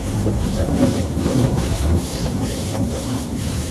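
1916 Decauville steam locomotive (works no. 1652) working a narrow-gauge train, its exhaust beating about three times a second with a hiss of steam, over the clatter of the carriage wheels on the rails.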